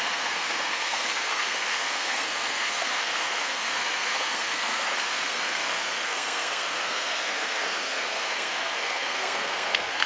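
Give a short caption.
A small woodland stream running over stones: a steady, even rush of water, with a few faint clicks.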